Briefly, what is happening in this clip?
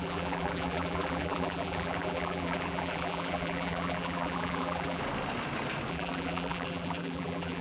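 Wirtgen W100 Fi cold milling machine's diesel engine running steadily under a constant grinding noise of heavy plant at work.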